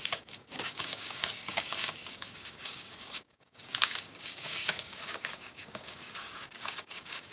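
Paper rustling and crinkling as a sheet of crumpled, aged paper is folded and creased by hand, with a brief pause about halfway through.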